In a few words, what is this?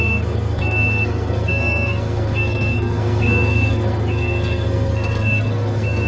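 reversing alarm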